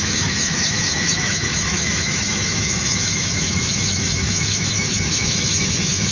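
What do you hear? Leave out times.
Sikorsky UH-60 Black Hawk helicopter running on the ground with its rotors turning. A steady high-pitched turbine whine sits over the dense noise of the rotors and engines.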